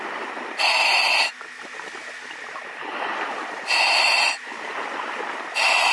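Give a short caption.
A diver breathing underwater through a demand regulator.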